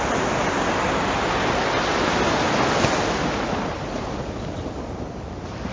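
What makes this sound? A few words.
sea waves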